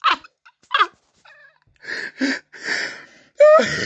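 A man laughing helplessly: a few short laughs that slide in pitch, then wheezing, breathy gasps, and a louder high laugh near the end.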